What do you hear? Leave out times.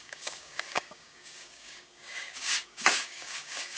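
Hands rubbing and shaping soft dough into balls on a floured wooden board: a steady dry rubbing and brushing, with a few sharp knocks on the board.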